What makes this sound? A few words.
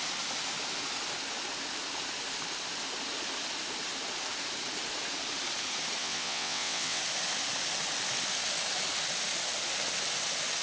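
waterfall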